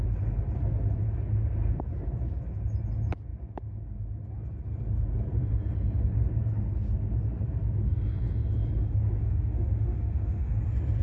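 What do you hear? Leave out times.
Indian Railways express train running at speed, heard from inside the coach: a steady low rumble of wheels on track and rushing air, with occasional sharp clacks.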